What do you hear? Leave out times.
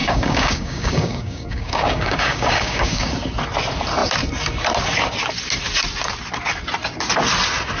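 Paper pages of a handmade junk journal being turned and handled: scattered soft rustles, crinkles and light taps.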